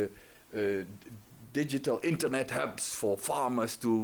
Jos describes the remoteness of Binga, it's non-connection to the rest of the country while he worked there; but things have moved on...
The entire interview with Jos Martens is archived here: